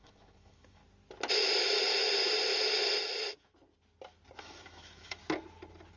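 Static hiss from the GAF 5-inch black-and-white portable TV's speaker with no station tuned. It comes on with a click about a second in and cuts off suddenly about two seconds later, as the clip-lead power connection drops out. A few faint handling knocks follow.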